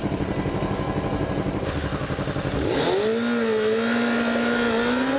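Honda CBR600 inline-four motorcycle engine idling with an even beat, then revving up as the bike pulls away about two and a half seconds in. Its pitch climbs, holds briefly, and climbs again as it accelerates.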